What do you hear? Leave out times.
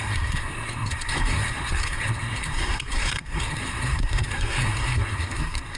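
Mountain bike riding over a rocky dirt trail: the tyres crunching over stones and the bike rattling, with wind buffeting the microphone as an uneven low rumble.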